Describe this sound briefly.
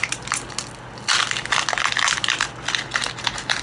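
Foil booster pack wrapper crinkling and tearing as it is opened by hand.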